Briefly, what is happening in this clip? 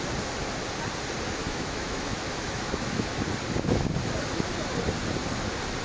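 Athirappilly Falls in full spate after heavy rain: a steady, even rush of falling water.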